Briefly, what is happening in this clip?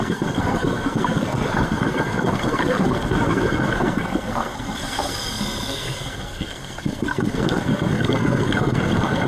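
A scuba diver breathing through a regulator, heard underwater through a camera housing.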